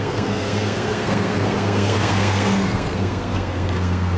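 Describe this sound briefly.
Steady low rumble of city road traffic.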